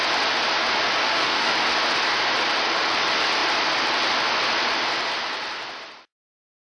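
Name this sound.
noise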